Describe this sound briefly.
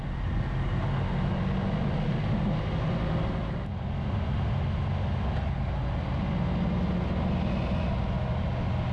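Triumph Tiger 1200's three-cylinder engine running steadily under way, heard from the bike itself.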